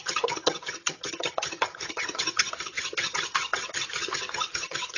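Fork whisking eggs and milk in a bowl: quick, regular clicks of the fork against the bowl, about six strokes a second.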